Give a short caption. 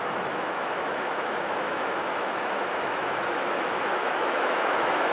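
Distant freight train approaching on the line.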